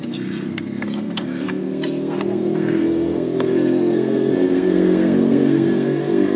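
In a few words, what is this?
engine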